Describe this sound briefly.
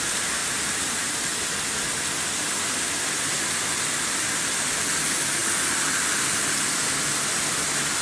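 Vintage Märklin H0 model trains running on stamped-metal M-track: a steady rolling hiss of metal wheels and pickup shoes on the track, with a higher whine that swells a few times.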